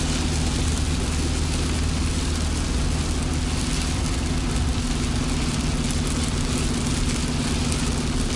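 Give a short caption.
VAZ 2106 four-cylinder engine running steadily as the car drives on a wet road, heard from inside the cabin over a haze of tyre and rain noise.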